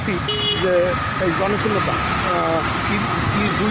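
People talking over the steady noise of street traffic, with a brief high-pitched tone about half a second in.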